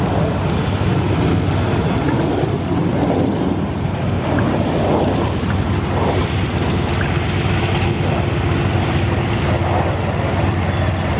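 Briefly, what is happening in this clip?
F-16 Fighting Falcon's single turbofan jet engine on a display pass.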